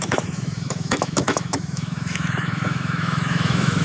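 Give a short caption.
Nail gun firing nails through rough-sawn roof boards into the rafters.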